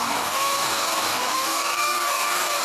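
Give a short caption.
Makita corded electric chainsaw cutting through a log.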